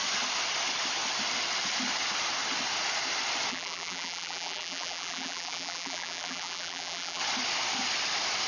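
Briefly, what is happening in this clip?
A fine spray of water falling into a plastic tub that is partly full of water, a steady splashing hiss.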